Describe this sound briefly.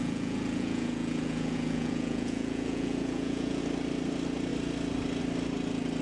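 Vintage Ariens Sno-Thro snowblower's 5-horsepower Tecumseh Snow King engine running steadily under load while the machine throws snow.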